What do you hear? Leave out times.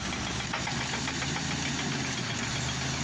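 Heavy diesel engines of a Komatsu D85E-SS crawler bulldozer and a dump truck running at work, the engine note rising and falling with load.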